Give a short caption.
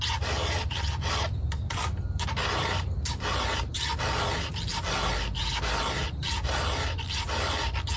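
Hand filing of a skip-tooth chainsaw chain on a McCulloch Mac 125: a round file rasps across the cutters in steady, evenly spaced strokes.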